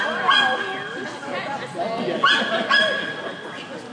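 A dog barking: a sharp, high bark about half a second in, another near two and a half seconds, and a shorter one just after, over indistinct voices.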